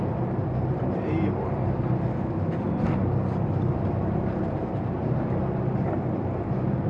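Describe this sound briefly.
Twin Scania diesel engines of a patrol boat running steadily under way, heard from inside the wheelhouse as an even low drone, with a few light clicks.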